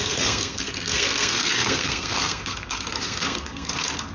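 Uneven crinkling and rustling, as of something being handled, swelling and fading and loudest a little under two seconds in.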